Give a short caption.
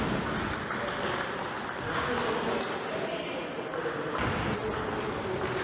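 Table tennis rallies: the celluloid ball clicking off rackets and the table in quick runs of hits, with people talking in the background.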